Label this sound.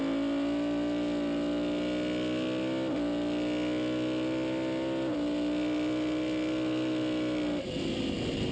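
motorcycle engine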